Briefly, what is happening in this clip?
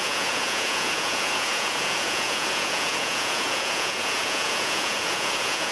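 Waterfall cascading down a rock face close by: a loud, steady, unbroken rush of falling water.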